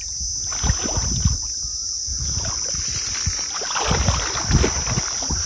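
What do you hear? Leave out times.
Water splashing and sloshing as a man wades through shallow river water with a hooked fish thrashing at the surface.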